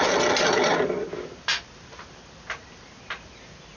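Model double-acting oscillating engine running on compressed air, puffing exhaust in a rapid, even rhythm, then dying away about a second in. A few faint separate clicks follow.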